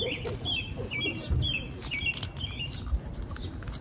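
A small bird chirping a quick run of short, repeated calls that stops about two and a half seconds in. Under it, crackling clicks of boiled crawfish shells being snapped and peeled by hand, and a single thump about one and a half seconds in.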